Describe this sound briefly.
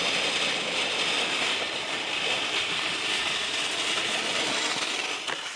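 Skateboard wheels rolling on rough asphalt, a steady rush.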